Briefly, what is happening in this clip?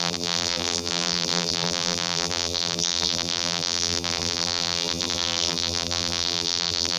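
Small songbirds singing in woodland.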